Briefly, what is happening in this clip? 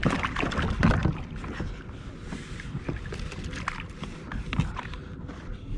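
Water splashing and sloshing beside a kayak as a small horse mackerel is landed in a landing net, with scattered clicks and knocks of gear against the hull.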